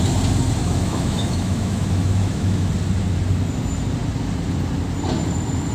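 Diesel engine of a loaded Hino Dutro sand truck running as it pulls away and fades, with other trucks' engines on the dirt road behind it.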